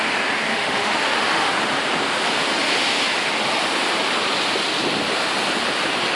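Heavy storm surf churning and breaking against a seawall: a loud, steady rush of foaming seawater.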